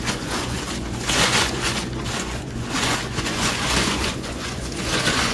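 White paper wrapping crinkling and rustling in irregular bursts as it is handled and pulled off a potted plant.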